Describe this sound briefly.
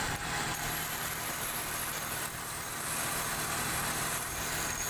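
Wood lathe running, spinning a tapered wooden furniture leg, with the steady hum of the machine under the scraping hiss of the wood being worked.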